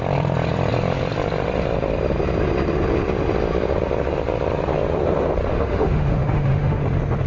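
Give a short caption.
Small motorcycle running steadily while riding along.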